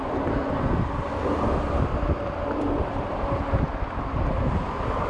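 Wind noise on the microphone over a steady low rumble from a 48-volt fat-tire e-bike rolling along a concrete sidewalk.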